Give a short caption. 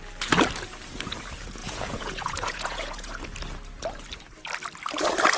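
Hooked sea trout thrashing and splashing at the water's surface.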